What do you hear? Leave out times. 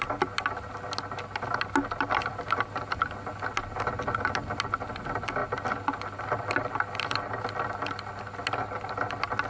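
Rain falling on a car's roof and windscreen, heard from inside the car as a steady hiss full of sharp, irregular drop impacts.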